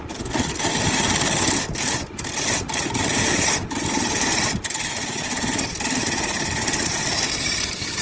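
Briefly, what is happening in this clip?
Workshop power machinery running with a steady motor noise, broken by many abrupt short cuts.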